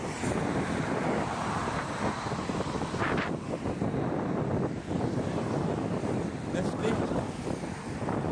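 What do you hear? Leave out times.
Cars driving past on a busy road, a steady rush of tyre and engine noise, with wind buffeting the microphone.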